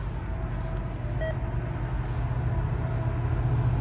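Diesel locomotives of a CN freight train rumbling low and steadily, slowly growing louder. A brief short tone sounds about one and a half seconds in.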